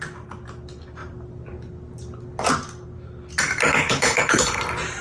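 Hollow plastic toy ice cream scoops clattering onto a tabletop as a stacked tower topples: a dense run of quick clicks and knocks about three and a half seconds in. It follows a single sharper click a second before and a few faint taps of the plastic scooper at the start.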